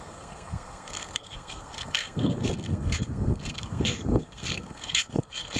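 Footsteps swishing through lawn grass, starting about a second in and going at about two to three steps a second, with low thuds as the feet land.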